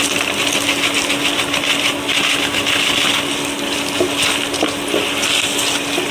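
Spice powder rustling and pattering as it is shaken from a foil packet into a steel kadai, then a wooden spatula stirring and scraping through fried peanuts, with a few knocks against the pan in the second half. A steady low hum sits underneath, from the induction cooktop.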